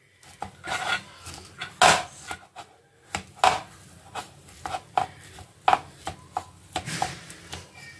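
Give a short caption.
Kitchen knife cutting through a slab of set paneer burfi.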